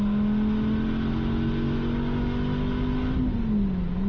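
Dodge Viper ACR's V10 engine, muffled by a stock muffler, heard from inside the cabin at freeway speed, its note climbing slowly as it pulls in third gear. About three seconds in the note dips and settles a little lower, and the exhaust rush quietens.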